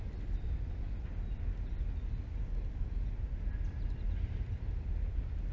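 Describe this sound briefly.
Steady low wind rumble buffeting the camera microphone.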